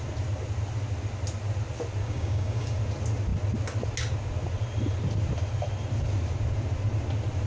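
A steady low hum with a faint sizzle from cumin seeds frying in hot oil in an aluminium kadhai, the oil frothing around the seeds; a few sharp pops as the seeds splutter, the loudest about three and a half seconds in.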